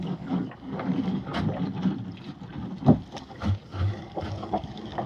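Wet gill net being hauled hand over hand into a small boat: the mesh swishes and drips, with scattered small knocks and one louder thump about three seconds in.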